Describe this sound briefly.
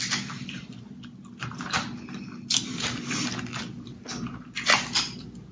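Close-up eating of snow crab: irregular clicks and crunches of crab shell being cracked, with chewing and smacking.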